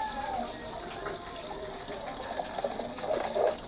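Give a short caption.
Water running from a tap, a steady hiss.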